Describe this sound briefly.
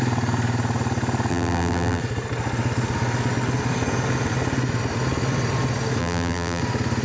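Four-wheeler (ATV) engine running steadily while riding.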